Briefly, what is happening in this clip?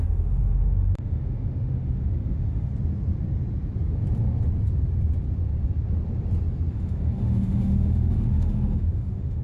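Steady low rumble of engine and road noise inside a moving car's cabin.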